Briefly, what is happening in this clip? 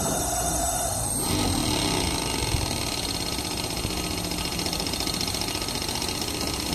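Panasonic heat pump's compressor running with a steady, rapid mechanical rattle, the noise of a compressor the owner judges defective.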